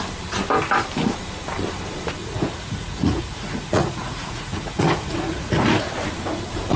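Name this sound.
marmoset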